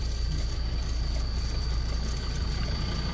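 Ford Ranger Wildtrak's 3.2-litre five-cylinder diesel idling: a steady low hum with a thin, steady high whine over it.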